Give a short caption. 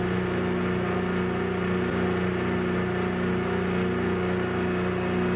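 Grizzly G0858 8-inch jointer with a helical cutterhead switched on.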